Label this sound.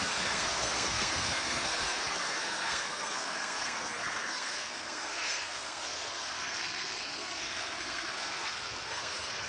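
jet turbine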